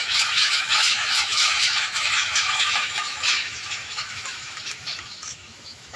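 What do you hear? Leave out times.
Tin-can bird scarers on a rope line rattling as the rope is pulled to chase birds off the rice.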